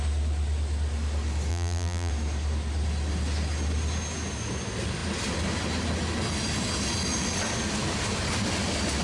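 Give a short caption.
Diesel freight locomotive running with a steady low rumble, sounding its multi-chime air horn.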